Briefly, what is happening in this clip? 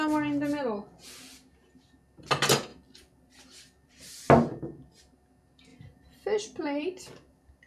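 Bolesławiec stoneware pottery knocking on a wooden counter as pieces are set down and picked up.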